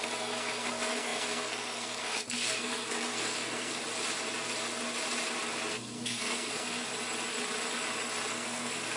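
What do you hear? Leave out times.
An angle grinder with a cut-off disc cuts through a copper-and-steel cu mai billet clamped in a vise.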